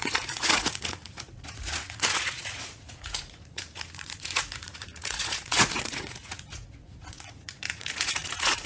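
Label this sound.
card pack wrapper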